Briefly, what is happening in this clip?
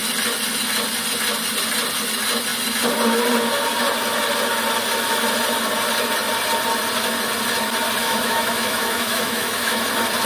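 Servo-motor-driven Craftsman 14-inch band saw running steadily.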